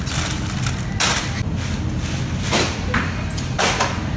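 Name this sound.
supermarket ambience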